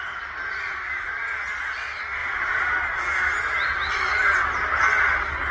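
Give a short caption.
A rookery.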